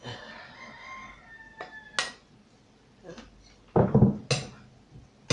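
A faint, drawn-out call in the first two seconds, then a series of knocks and clunks from a blue glass mixing bowl being set down on a wooden shelf. The heaviest knocks come about four seconds in.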